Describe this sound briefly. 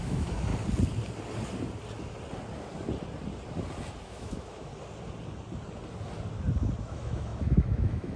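Wind buffeting the microphone over the rush and splash of water along the hull of a motorboat under way. The rumble is uneven and gusty.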